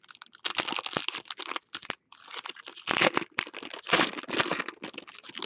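Foil wrapper of a football trading card pack being torn open and peeled back, crinkling in several bursts with short pauses between them.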